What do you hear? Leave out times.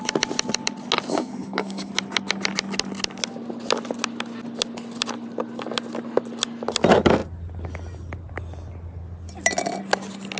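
Kitchen knife chopping onion on a wooden cutting board.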